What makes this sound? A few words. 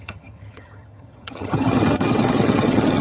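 sewing machine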